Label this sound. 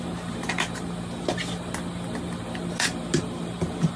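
kitchen handling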